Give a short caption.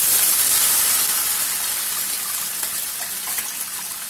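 Water poured into a hot pan of oil-sautéed garlic and green chillies, hissing and sizzling loudly as it hits the hot surface, with the splash of the pouring stream.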